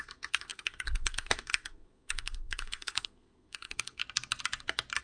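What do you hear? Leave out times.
Typing on a Keychron Q3 aluminium double-gasket mechanical keyboard with Gateron tactile switches: quick runs of keystrokes broken by short pauses, with an occasional deeper thump. The sound is firm, tight and rather high-pitched.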